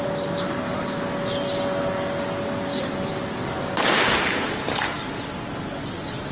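A single sharp bang about halfway through that echoes away over about a second, followed by a fainter crack a second later: distant gunfire in street fighting. Before it, a faint steady hum.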